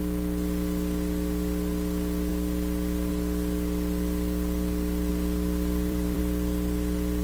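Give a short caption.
Steady electrical mains hum with a buzzy stack of overtones and no speech.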